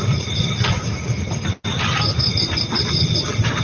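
Crickets chirping steadily in a fast, pulsing high trill. All sound cuts out for a split second a little under two seconds in.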